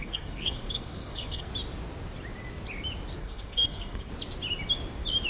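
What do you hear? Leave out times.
Songbird singing.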